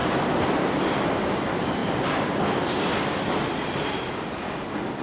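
R62A subway train running past along the platform: a steady rumble of steel wheels on rail that slowly gets quieter, with a sharp clack about three seconds in and another near the end.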